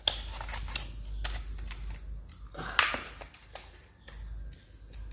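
Sandpaper being handled and pressed onto the pad of an orbital sander: scattered clicks and paper rustling, with a louder rustle or scrape about two and a half seconds in.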